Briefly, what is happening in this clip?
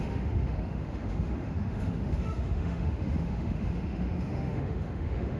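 Autorack freight cars of a CN freight train rolling past close by: the steady noise of steel wheels running on the rails and the cars rattling, with a few faint, brief squeaks.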